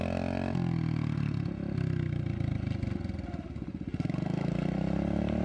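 Kawasaki KLX110 youth dirt bike's small single-cylinder four-stroke engine pulling away under throttle. Its pitch climbs, drops sharply at a gear shift about half a second in, wavers as the throttle eases around three and a half seconds in, then climbs again near the end.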